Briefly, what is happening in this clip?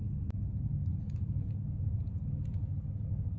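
British Shorthair mother cat purring steadily while nursing her newborn kittens, a low, even rumble.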